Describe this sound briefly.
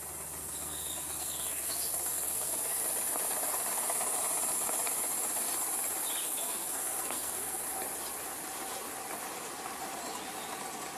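O gauge live steam model GWR King locomotive and coaches passing close by, a steady steam hiss with sharp clicks of wheels over the track.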